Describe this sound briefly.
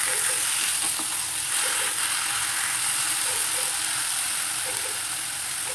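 Fish steaks sizzling quietly in a dry non-stick kadai with no oil as their water cooks off, with soft scrapes and taps of a spatula turning them.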